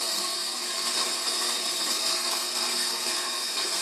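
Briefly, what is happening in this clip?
Emco Compact 5 CNC lathe running its facing cycle.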